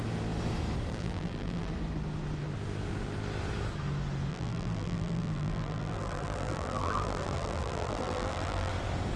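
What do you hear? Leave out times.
VT250 rental go-kart engine heard on board at speed, its revs climbing and dropping over and over as the kart accelerates and slows for the corners.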